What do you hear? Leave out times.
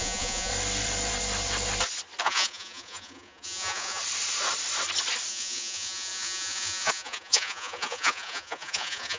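Airbrush spraying paint.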